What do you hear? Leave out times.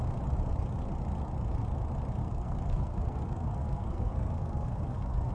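Steady low rumble of a bicycle ride: tyres rolling over a concrete path, with wind buffeting the camera's microphone.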